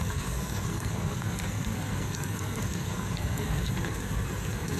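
Egg vada batter deep-frying in hot oil: a steady sizzle with a few small crackles scattered through it.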